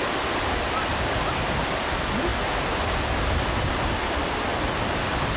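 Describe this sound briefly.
Steady rush of water running through a terraced garden's stone water channel and cascades, an even hiss.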